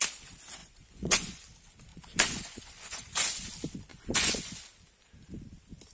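Five sharp swishing strokes through grass and dry brush, about one a second, with a soft thud in each and light rustling between them.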